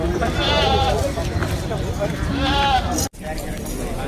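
Goat bleating twice, two quavering calls, one about half a second in and one near three seconds, over the chatter of a crowd.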